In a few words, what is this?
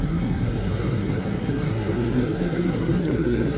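tractor engine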